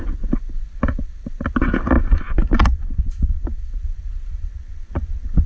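Low wind rumble buffeting the microphone, with irregular knocks and thumps from the camera being handled and moved, busiest about one and a half to two and a half seconds in.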